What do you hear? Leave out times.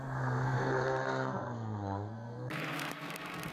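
Peugeot 306 XSi rally car's four-cylinder engine revving hard, its pitch climbing and falling again and again as it shifts gears and lifts off for hairpins.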